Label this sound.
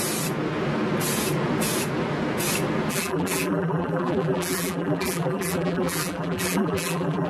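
spray can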